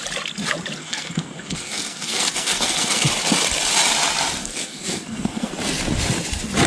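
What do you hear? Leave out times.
Running river water over rocks, with rustling handling noise.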